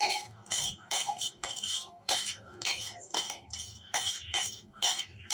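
Metal spoon scraping green chutney out of a small mixer-grinder jar, in quick repeated strokes a little over two a second.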